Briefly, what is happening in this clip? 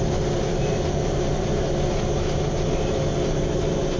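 Class 455 electric multiple unit running steadily, heard from inside the passenger carriage: a continuous rumble of wheels on the rails with a steady hum over it.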